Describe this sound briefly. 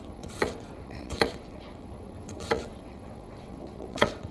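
Kitchen knife chopping red potatoes on a wooden cutting board: about eight sharp knocks of the blade through the potato onto the board, at an uneven pace.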